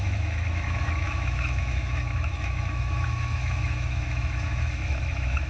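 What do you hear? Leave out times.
Side-by-side UTV engine running under load as it wades through a flooded creek, with water rushing and churning against the wheels.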